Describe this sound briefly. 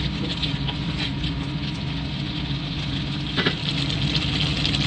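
Creamy paprika chicken sauce simmering and bubbling in a nonstick pan, stirred with a wooden spatula, with scattered taps and scrapes against the pan and a steady low hum underneath.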